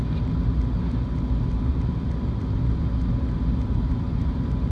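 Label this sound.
background hum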